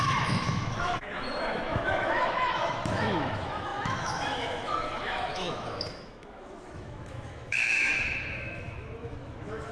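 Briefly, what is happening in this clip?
Basketball bouncing on a hardwood gym floor as it is dribbled up the court, under continual indistinct calling from players and spectators. The large hall makes the sound echo.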